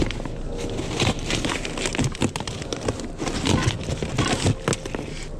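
Irregular knocks, clicks and rustling of household items being handled and moved about, over a low steady rumble.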